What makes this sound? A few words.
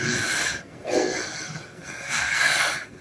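breathing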